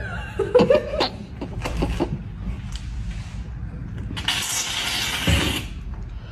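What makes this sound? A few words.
spray can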